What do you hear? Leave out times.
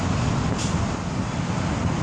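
Road traffic going by.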